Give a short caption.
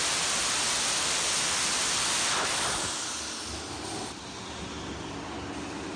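Twin-turbo 4.8-litre LS V8 with a pair of GT3582 turbochargers running on an engine dyno.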